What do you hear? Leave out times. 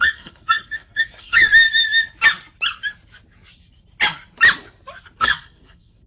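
A tethered dog barking over and over in sharp, high-pitched barks, some in quick runs.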